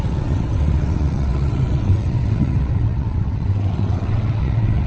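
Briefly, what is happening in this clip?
Steady low drone of heavy engines and road traffic: a wheel loader and a truck running close by while motorbikes and cars pass.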